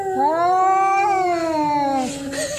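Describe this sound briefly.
Cats caterwauling at each other in a territorial standoff before a fight: long, drawn-out yowls that waver slowly in pitch, one after another.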